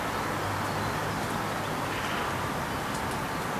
Soundscapes > Other
Suburban soundscape recorded from about 07:50 (UTC) on 21/01/2026 in the UK. This is a mixture of anthropophony (throughout and includes, aircraft, road sounds and others), biophony (birds) and geophone (wind, including some wind chimes at time). This was part of a nocturnal migration (NocMig) setup used to monitor the birds passing near the recording location. Single mic (clippy) with a fluffy as the only protection and a Zoom H1essential recorder. Birds that can be heard include (note that some are more obvious than others!): Magpie Robin Wood pigeon Feral pigeon Blue tit Dunnock Carrion crow Grey wagtail Redwing Wings can also be heard at times. Weather: light rain with gentle gusts of wind and temperature of about 7 or 8 C.